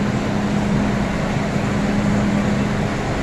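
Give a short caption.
Steady mechanical hum of an underground metro station platform, with a constant low tone running under an even rushing noise.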